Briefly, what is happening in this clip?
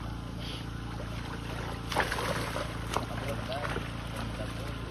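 Harvested milkfish thrashing and splashing in shallow water, in short irregular splashes, over a steady low motor hum.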